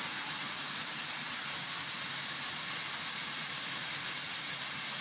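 Compact tractor with a rear sweeper unit running: a steady hiss over a faint low engine hum.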